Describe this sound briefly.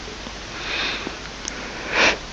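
A person sniffing and breathing in, faint, several times.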